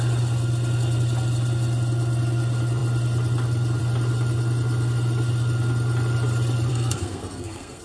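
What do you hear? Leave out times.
Drill press motor running steadily while the bit drills the pin hole through a knife's steel tang, with a faint intermittent whine of the cut.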